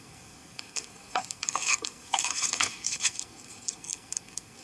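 Hands handling a thin plastic blister tray and packaging: a run of crinkles and sharp clicks, densest about two and a half seconds in, then a few scattered clicks.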